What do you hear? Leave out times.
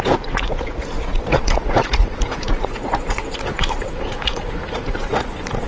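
Several people eating with their hands: chewing and lip-smacking, with irregular small clicks and taps.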